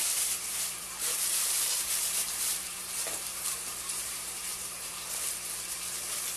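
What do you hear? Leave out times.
A thin plastic bag rustling and crinkling as it is handled and pulled out of a cardboard shipping box.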